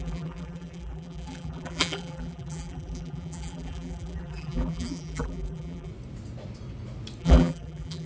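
Steady restaurant room noise with a few sharp metal clicks and knocks. The loudest, a knock with a dull thump about seven seconds in, comes as kitchen scissors and tongs go into a stainless steel bowl of cold noodles.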